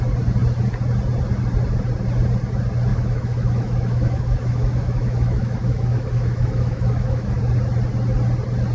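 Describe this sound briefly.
Steady low hum with a faint hiss, unchanging throughout: room background noise.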